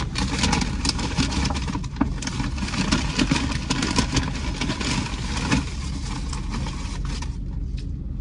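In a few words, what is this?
paper bag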